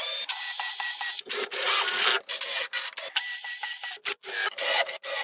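Cordless drill boring into plywood, the bit rasping through the wood over a faint motor whine, stopping and starting several times with sudden breaks.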